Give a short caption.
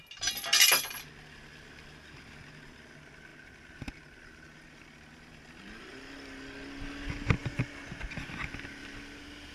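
Keys jangling.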